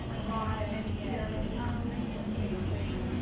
neoscenes: Cafe Mint for lunch